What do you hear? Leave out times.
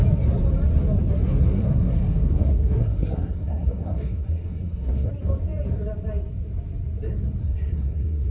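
Cabin sound of a narrow-gauge Yokkaichi Asunarou Railway electric train running: a steady rumble of wheels on rail with scattered small clicks and rattles.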